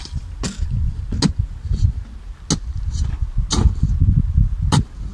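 Sharp knocks about once a second, five in all: a hoe striking dry, stony soil as it is dug. Under them, a low rumble.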